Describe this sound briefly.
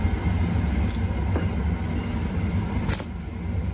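A stainless steel pot of water boiling hard with tapioca-flour balls (bakso aci) in it: a steady low bubbling rumble. A few faint clicks and small splashes come as more balls are dropped in by hand.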